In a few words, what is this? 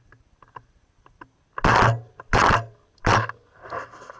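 shotgun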